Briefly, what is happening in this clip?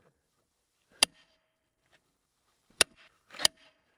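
Tekton click-type torque wrench clicking as a tractor's rear wheel lug nuts are tightened.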